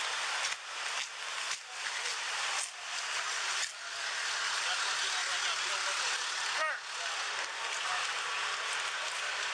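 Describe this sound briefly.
Rustling and knocking of a body-worn camera as its wearer walks, over a loud steady hiss of outdoor noise.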